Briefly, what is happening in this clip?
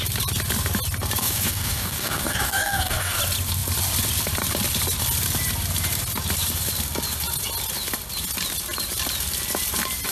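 A brood of Pekin ducklings peeping continuously.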